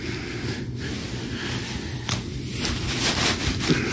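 Handling noise: faint rustling of a coin's plastic sleeve being moved, with two light clicks, the first a little past two seconds in and the second near the end.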